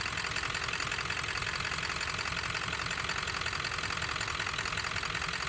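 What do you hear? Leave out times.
Straight-piped 7.3 L Power Stroke V8 turbo-diesel idling steadily with its diesel clatter. It runs a little rough at idle, which the mechanic thinks calls for a set of injectors.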